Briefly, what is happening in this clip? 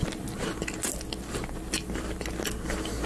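A bite into a macaron.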